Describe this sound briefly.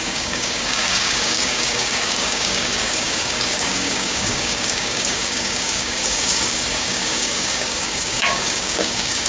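Hotteok (Korean sweet pancakes) frying in a shallow layer of oil on a flat griddle: a steady sizzle.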